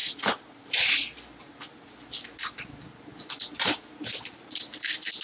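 Trading cards clicking and sliding against each other as they are handled, then from about four and a half seconds in, the loud crinkle and tear of a clear plastic card-pack wrapper being ripped open.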